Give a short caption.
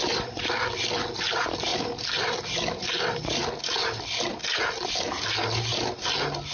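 Hand-milking a cow.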